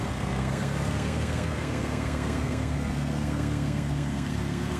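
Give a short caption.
Quad bike (ATV) engine running as it drives into and through a shallow river.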